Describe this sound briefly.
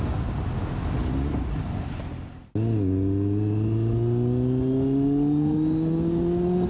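Kawasaki Z800's inline-four engine through a Two Brothers aftermarket exhaust, heard over wind noise as the bike is ridden hard.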